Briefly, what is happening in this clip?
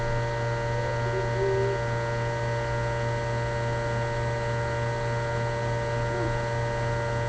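Steady electrical hum with several high, thin whining tones above it, unchanging throughout.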